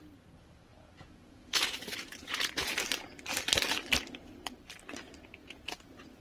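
Packaging crinkling and rustling as the next item is taken out of its wrapping: a dense burst of crackly handling starting a little under two seconds in, then a few lighter crinkles.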